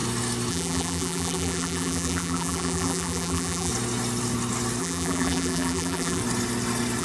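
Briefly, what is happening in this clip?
Reef aquarium equipment running: a steady low pump hum with a constant hiss of circulating water.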